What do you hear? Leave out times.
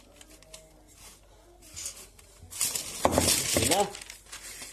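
Baking paper crinkling and rustling under a wooden rolling pin as chilled shortcrust dough is rolled out on it.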